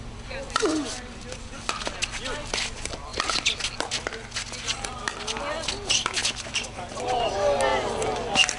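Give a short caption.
Pickleball paddles striking a plastic ball in rallies on this and neighbouring courts: sharp pops at irregular intervals, over a steady low rumble and hum.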